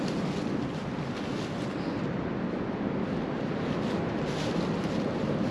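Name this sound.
wind noise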